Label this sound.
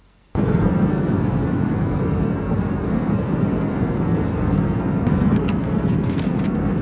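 aircraft cabin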